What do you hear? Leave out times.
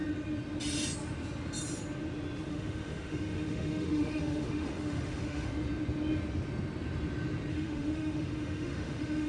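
Union Pacific double-stack intermodal train cars rolling past at speed.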